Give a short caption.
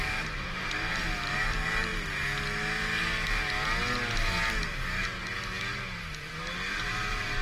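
Snowmobile engine running hard through deep powder, its pitch rising and falling again and again as the throttle is worked, over a steady rushing hiss. A few brief louder knocks stand out.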